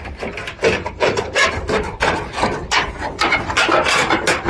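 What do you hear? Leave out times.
Steel roof flashing and corrugated roof sheets being handled.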